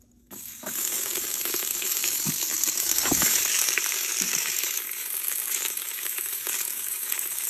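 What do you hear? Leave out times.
Pork short ribs and scallions sizzling in hot oil in a stainless steel pot.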